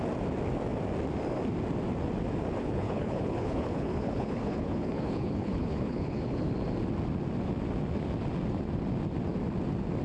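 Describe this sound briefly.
Eurostar EV97 ultralight aircraft taxiing with its engine at idle: a steady engine drone mixed with wind noise on the wing-mounted microphone.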